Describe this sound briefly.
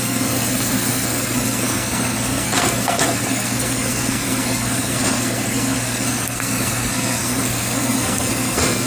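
A steady low hum with a hiss over it, and a spatula tapping and scraping on a frying pan a few times.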